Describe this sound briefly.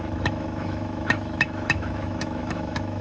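Hammer tapping a hollow concrete block down into fresh mortar.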